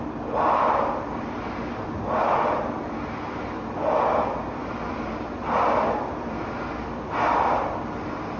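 A man blowing up a large balloon by mouth: five deep breaths, about one every second and a half, each a swell of rushing air.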